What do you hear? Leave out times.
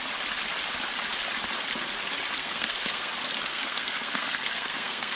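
Freshwater spring water flowing steadily over rocks into a rock pool, a continuous burbling trickle with faint droplet ticks.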